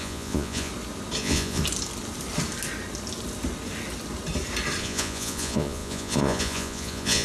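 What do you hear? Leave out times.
Silicone spatula stirring thick, stiff chocolate fudge with nuts in a stainless steel saucepan. Scraping and irregular knocks against the pan.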